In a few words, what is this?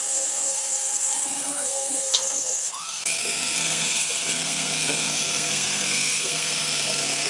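circular saw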